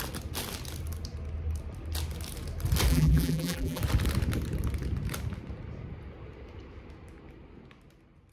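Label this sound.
plastic bag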